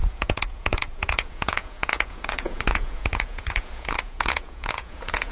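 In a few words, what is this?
makeup container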